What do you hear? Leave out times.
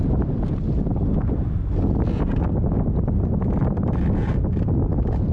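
Strong wind buffeting the microphone over choppy water, with waves slapping against an inflatable boat.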